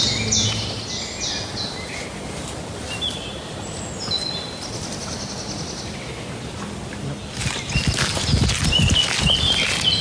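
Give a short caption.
Songbirds singing.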